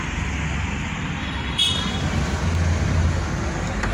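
Steady low rumble of background noise like passing road traffic, with a sharp click that rings briefly about two seconds in.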